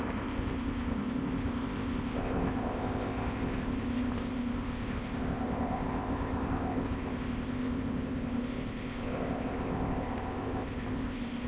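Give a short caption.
Suzuki Hayabusa's inline-four engine running at cruising speed under a heavy rush of wind noise. Its note steps up a few times and eases back, climbs under throttle later on.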